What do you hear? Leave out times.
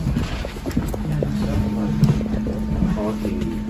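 Footsteps on a train carriage floor as someone walks along the aisle, a run of short, uneven knocks.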